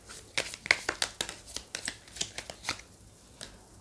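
Tarot cards being handled and dealt from a deck: a faint, quick, irregular run of light papery snaps and flicks, about a dozen in all, heaviest in the first second and a half.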